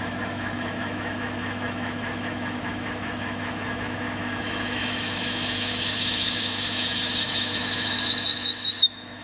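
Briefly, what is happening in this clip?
Metal lathe running while machining a stainless steel part, with a steady gear hum and a high cutting whine in two stretches. The sound changes abruptly a few times.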